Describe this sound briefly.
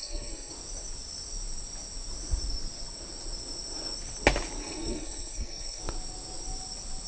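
Crickets chirping in a steady high trill.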